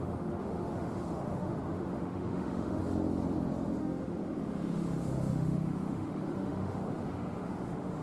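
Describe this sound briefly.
Steady road traffic passing close by.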